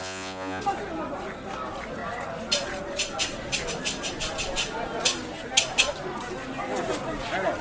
Created in 1880, Rufisque is a town of history and culture. With its rich architectural heritage, Rufisque
was and remains a fishing village.